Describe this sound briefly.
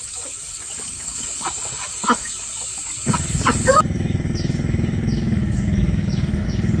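Outdoor ambience with bird calls and a steady high-pitched hum, changing abruptly several times. A few sharp knocks stand out.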